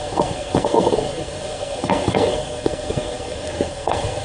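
Light clicks and taps as a plastic glue-bottle nozzle touches and scrapes a small piece of steel angle iron while glue is spread on it. The two sharpest come about a quarter second apart about two seconds in, with a faint steady hum beneath.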